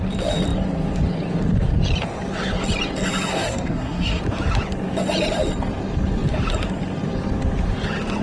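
A steady low hum on a small fishing boat, with irregular short clicks and rustles of a spinning rod and reel being handled while a fish is played.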